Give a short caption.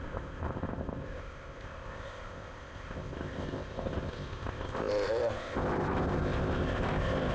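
KTM motorcycle engine running while riding over a rough dirt track.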